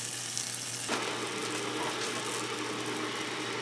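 Butter sizzling under a pie-crust hand pie frying in an 8-inch cast iron skillet over medium-low heat: a steady, gentle sizzle that gets a little louder about a second in.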